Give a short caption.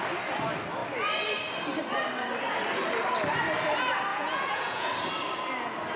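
Volleyball rally in an echoing gym: sharp ball hits and thuds among players' and spectators' voices.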